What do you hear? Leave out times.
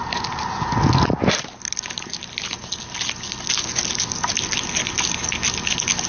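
A Pembroke Welsh Corgi chewing a dried catfish-skin chew, with many crisp crunches and crackles as it bites down.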